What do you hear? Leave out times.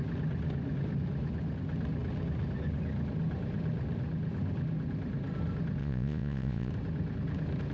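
Hunslet narrow-gauge diesel locomotive's engine running steadily while the locomotive travels along the line, heard from the cab.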